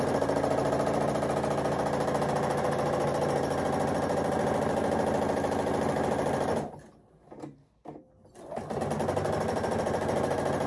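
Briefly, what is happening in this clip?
Domestic sewing machine stitching steadily at a fast, even speed while free-motion quilting, in three long runs.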